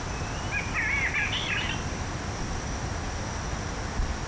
Roche Merveilleuse, Réunion - Merle de lîle de la Réunion.
Merle de la Réunion.
Les piafs de l'île de la Réunion ont eu un heureux événement, d'un coup les humains se sont arrêté d'envahir la forêt avec des marmailles hurlants, on arrêté de se promener en ULM et en hélico, depuis le 19 mars 2020 c'est calme même quand il fait beau, et depuis des années on n'avait pas pu faire l'expérience du beau temps, ciel bleu + soleil en même temps que les chants d'oiseaux. Mais les oiseaux ne sont pas si actifs que cela, ils n'ont pas encore repris l'habitude d'exploiter cette partie de la journée pour leur communications longue distance.